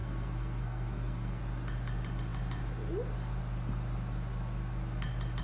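Two short runs of quick clicking taps, about one and a half seconds in and again near the end, as a bottle of thick serum is shaken upside down and knocked against a plastic measuring spoon to coax the serum out. A steady low hum sits underneath.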